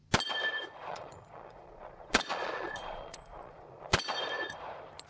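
Three shots from a Ruger SR1911 .45 ACP pistol, about two seconds apart, each followed by the clang and ringing of a small steel plate target being hit.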